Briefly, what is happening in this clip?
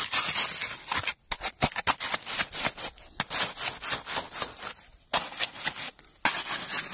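A hand float scraping over freshly laid gravel concrete in quick, repeated strokes, in runs broken by short pauses. This is the concrete being smoothed flat.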